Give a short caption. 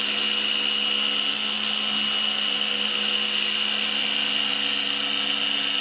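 Small handheld electric polisher running steadily with a constant high whine as its spinning pad works a plastic headlight lens.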